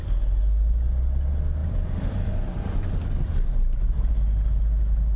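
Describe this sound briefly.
Car engine and road noise heard from inside the cabin while driving.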